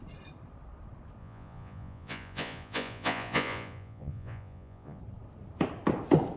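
Sharp knocks as a worker secures a large log on a band sawmill carriage: five quick strikes midway, then three more near the end, over a low steady machine hum.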